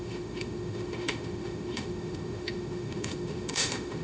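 Close-up chewing of a ham and cheese quesadilla: faint, scattered wet mouth clicks over a steady low hum. One sharp, loud click comes near the end.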